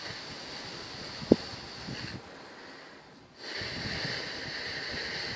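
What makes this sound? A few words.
blowing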